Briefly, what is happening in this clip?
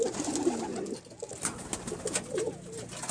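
A loft of domestic pigeons cooing, several birds at once.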